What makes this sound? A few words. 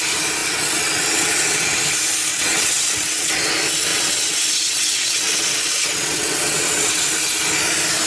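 vacuum cleaner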